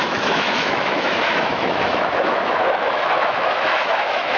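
F-16 Fighting Falcon fighter jet flying past, its jet engine making a loud, steady rushing noise.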